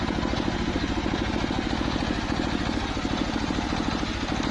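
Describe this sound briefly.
Stationary diesel engine running steadily, belt-driving a large circular saw blade that rips sengon (albasia) planks.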